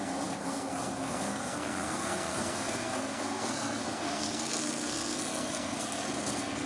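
A pack of V8 dirt-track stock cars running hard together, a steady dense blend of several engines at once.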